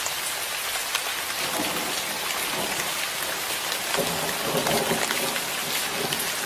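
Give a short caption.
Steady heavy rain as a background ambience, an even hiss of falling rain.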